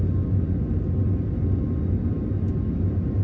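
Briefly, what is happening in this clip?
Airbus A321neo's CFM LEAP-1A turbofan engines at climb power, heard inside the cabin: a loud, steady low rumble with a faint steady whine above it.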